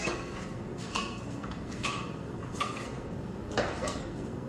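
Metal pole parts being handled, giving four or five light clinks and knocks about a second apart.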